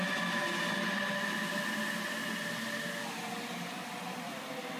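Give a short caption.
Bombardier TRAXX class 146 electric locomotive pushing a metronom train away: its electric whine, several steady tones, fades with the rolling noise as the train recedes.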